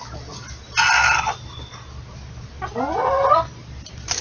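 Chickens calling: a short harsh squawk about a second in, then a rising, drawn-out call about three seconds in.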